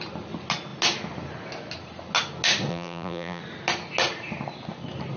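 An eggshell being tapped to crack it: about six sharp taps in three pairs, the taps in each pair about a third of a second apart.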